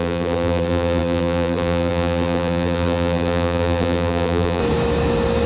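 Trane Voyager rooftop packaged unit running in test mode with both compressors enabled: a steady mechanical hum with a constant mid-pitched tone over an even rushing noise.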